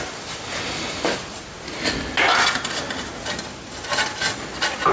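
Light metallic clanks and scrapes of a thin 18-gauge steel bracket being bent in a bench vise and handled, the sharpest clank about two and a half seconds in and another near the end.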